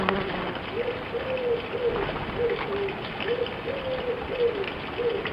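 Wood pigeon cooing: a run of soft, low coos in a repeating phrase, with faint short clicks and chirps from small birds behind.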